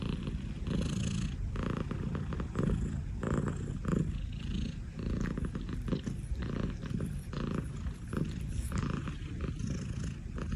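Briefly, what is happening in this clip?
Domestic tabby cat purring steadily, a continuous low rumble, while being scratched under the chin.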